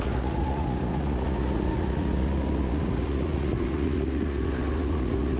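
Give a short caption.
Go-kart engine running hard at close range through a race lap, its pitch rising and falling over and over as the driver accelerates out of corners and lifts off for the next.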